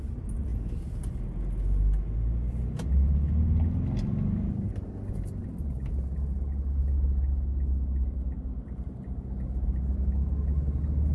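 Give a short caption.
Car running on the road, heard from inside the cabin: a steady low engine and road rumble, with the engine note rising and falling a few times.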